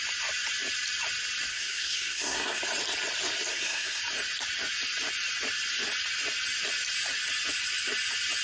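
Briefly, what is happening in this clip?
A person eating from a bowl with chopsticks: scattered chewing and slurping with occasional small clicks, over a steady high hiss.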